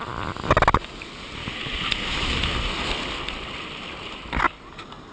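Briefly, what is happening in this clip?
Sea water churning and splashing over a camera at the surface of the surf.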